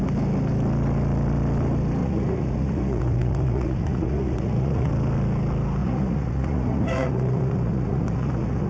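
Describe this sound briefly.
Motorcycle engine running steadily at road speed with rushing noise on the microphone.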